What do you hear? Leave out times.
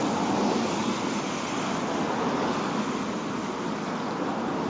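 Street traffic.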